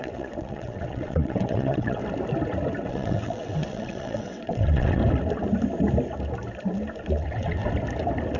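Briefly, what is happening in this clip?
Scuba diving underwater: a diver breathing through a regulator.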